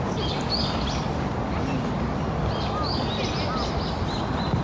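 Steady outdoor noise over a soccer pitch, with short high chirps and faint distant calls, and one sharp thud of a soccer ball being kicked near the end.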